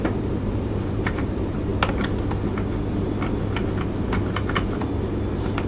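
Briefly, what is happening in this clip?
Computer keyboard keys tapped in short, irregular runs of light clicks while text is edited, over a steady low hum.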